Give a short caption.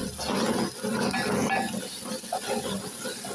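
A cooking spoon stirring and scraping tomatoes, onions and whole green chilies in a metal pot, in irregular strokes, with the oil frying and sizzling under them.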